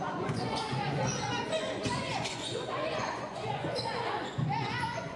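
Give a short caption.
A basketball bouncing on a hardwood gym court during play, mixed with voices calling out across the court, all echoing in a large hall.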